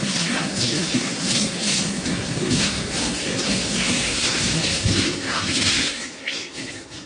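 Kitchen tap running, water splashing as a cloth is wetted under it; the flow stops about six and a half seconds in.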